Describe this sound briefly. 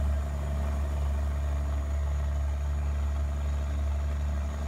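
M35A2 deuce-and-a-half army truck's multifuel turbo-diesel inline-six running steadily as the truck drives through deep floodwater, heard from inside the cab: a deep, even drone with a thin high whine above it.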